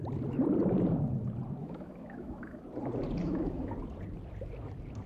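Film sound of liquid sloshing and gurgling, swelling about a second in and again around three seconds in, as a shark fin cuts through coffee in a cup.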